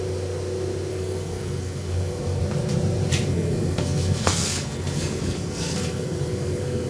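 Bristle brush laying oil paint on canvas: a few short scratchy strokes about halfway through, over a steady low hum.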